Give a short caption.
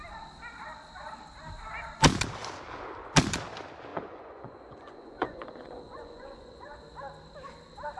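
Hunting hounds baying on and off in the woods during a deer drive.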